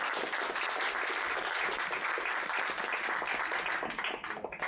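A small audience applauding, fading out near the end into a few scattered last claps.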